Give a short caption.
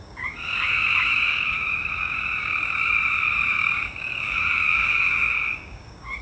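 A dense chorus of frogs calling, a steady high-pitched din in two pitch bands, broken by short lulls a few times.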